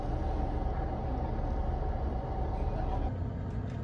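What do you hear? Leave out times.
Intercity coach heard from inside the cabin.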